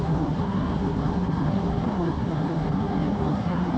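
Class 221 Super Voyager diesel-electric multiple unit standing at the platform, its underfloor diesel engines running steadily at idle with a constant low hum.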